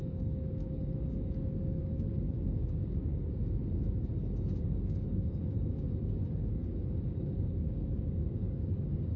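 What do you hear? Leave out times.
Cabin noise of an Airbus A321neo in flight, heard from a window seat by the wing: a steady roar of airflow and its Pratt & Whitney PW1133G geared turbofans.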